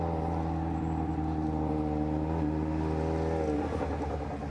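Yamaha XJ6's 600 cc inline-four engine running under way at steady revs, its note easing off near the end as the throttle is let off.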